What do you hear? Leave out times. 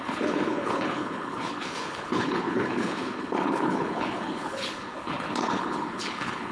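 Tennis ball being struck by rackets in a rally.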